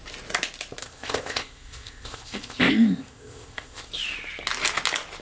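Paper crinkling and rustling as a painted print sheet is handled and lifted, with scattered small clicks and taps. About two and a half seconds in comes a short, loud voiced sound that bends in pitch.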